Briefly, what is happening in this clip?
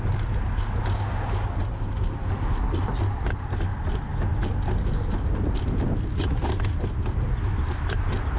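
Wind buffeting the microphone with the road noise of a bike rolling along pavement, and many small clicks and rattles from the bike over bumps.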